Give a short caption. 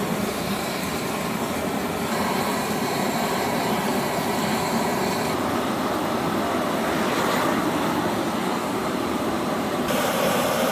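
Steady rushing noise of a busy restaurant kitchen at work. Its tone shifts abruptly several times.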